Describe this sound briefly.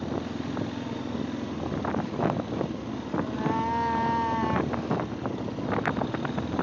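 Steady hum of an idling vehicle engine.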